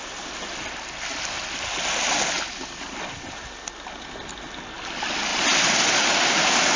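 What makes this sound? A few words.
water splashing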